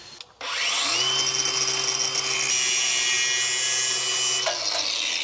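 Ryobi angle grinder spinning up about half a second in, then cutting into a thin steel patch panel for a sill rust repair, its pitch holding steady under load before it spins down near the end.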